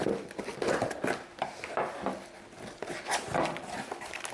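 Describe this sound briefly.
A taped, plastic-wrapped cardboard shipping box being cut open and unpacked: a folding knife slitting the tape and wrap, plastic crinkling and tearing, cardboard flaps rustling, with scattered clicks and knocks.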